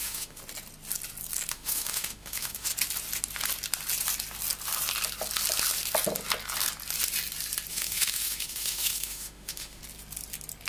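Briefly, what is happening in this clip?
Foil wrapper of a chocolate surprise egg being crinkled and torn open by hand.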